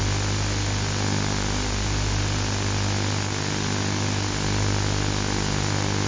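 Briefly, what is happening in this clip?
Steady analogue-tape hiss over a low electrical hum, with no other sound.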